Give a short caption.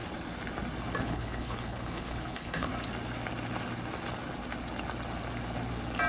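Pork slices sizzling and bubbling in a boiling soy sauce and lemon marinade in an enamelled pot, stirred with a wooden spatula that knocks against the pot a handful of times, each knock ringing briefly.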